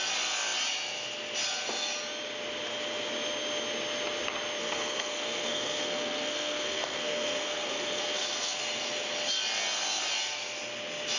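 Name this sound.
table saw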